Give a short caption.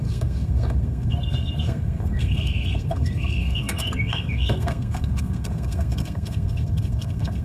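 Small clicks and taps as mounting screws and a replacement ignition coil are fitted by hand on a Briggs & Stratton mower engine, over a steady low rumble. Short high bird chirps come several times.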